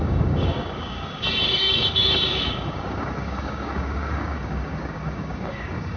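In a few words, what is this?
vehicle horn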